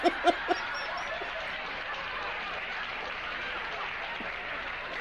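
Studio audience laughing hard and without a break, a dense wash of crowd laughter. It opens with one person's quick run of four 'ha' laughs.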